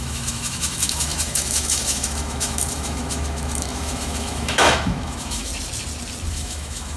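Seasoning rub shaken from a plastic shaker bottle, a run of quick rattling taps over the first few seconds, then one sharp knock about five seconds in, over a low steady hum.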